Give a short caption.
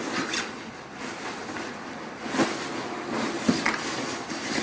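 Fabric rustling and scraping as a large cloth flag is bundled and pushed into a grey fabric bag.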